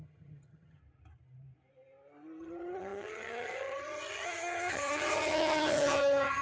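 GP2 single-seater's V8 race engine accelerating toward and past the fence, its pitch climbing steadily with a brief break about four and a half seconds in, loudest about five and a half seconds in as it goes by, then the pitch bending down as it moves away.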